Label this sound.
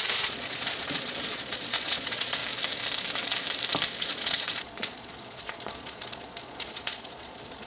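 frying pan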